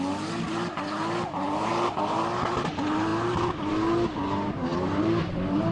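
Opel Omega's swapped Toyota 2JZ straight-six screaming at high revs in a tyre-smoking drift. Its pitch climbs and cuts back with a sharp crack about every two-thirds of a second, and the tyres squeal.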